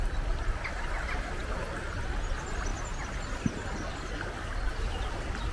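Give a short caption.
Shallow river running steadily over stones, with a few faint high bird chirps scattered over it and a fluctuating low rumble underneath.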